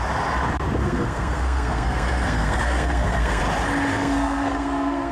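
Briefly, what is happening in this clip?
Class 222 Meridian diesel multiple unit passing close by, its underfloor diesel engines and wheels on the rails making a heavy rumble.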